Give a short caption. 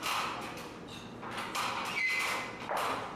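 Aluminium stepladder being knocked and handled, giving an irregular string of sharp metallic knocks and taps.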